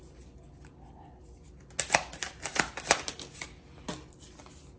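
A deck of tarot cards being shuffled by hand: after a quiet start, a quick run of sharp card snaps about two seconds in, lasting about two seconds.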